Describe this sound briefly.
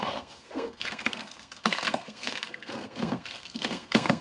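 A cardboard box being slit and pulled open.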